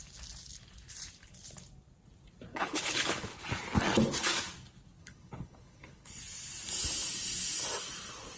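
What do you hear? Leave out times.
Slime being worked by hand in a glass bowl: bursts of squishing and crackling as filled balloons are squeezed out into glittery, beaded slime, with quiet stretches between.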